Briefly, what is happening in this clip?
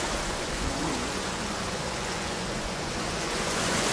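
Small sea waves washing onto a pebble beach.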